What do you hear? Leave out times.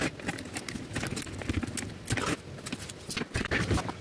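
Hands handling the small metal switch parts and plastic housing of a fan heater: scattered light clicks, taps and small scrapes at an uneven pace.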